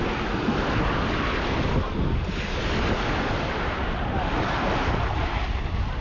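Surf washing onto a sandy beach, with wind buffeting the microphone in a steady rumble.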